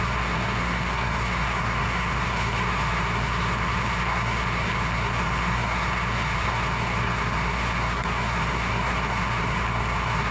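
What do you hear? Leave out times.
Eastonmade 12/22 firewood processor's engine running at a steady speed.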